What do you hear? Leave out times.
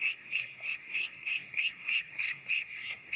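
A shed full of Pekin ducklings peeping in a dense, continuous chorus.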